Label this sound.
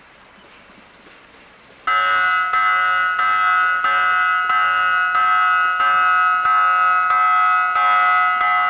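train horn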